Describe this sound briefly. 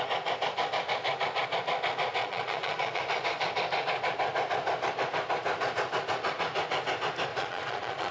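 Norfolk & Western 611, a 4-8-4 steam locomotive, working hard up a grade: a rapid, even beat of exhaust chuffs.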